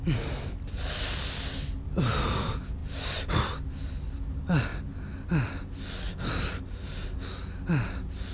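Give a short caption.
A man breathing heavily in repeated loud gasps, agitated and distressed.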